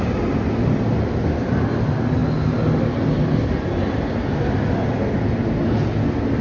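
Steady low rumble of background ambience, with no distinct events standing out.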